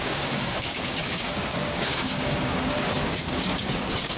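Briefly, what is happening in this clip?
Scrap-metal sorting machinery running: a steady hum and low drone under a dense, rapid clicking of metal pieces.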